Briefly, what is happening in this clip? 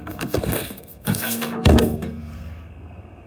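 Handling noise from the recording phone.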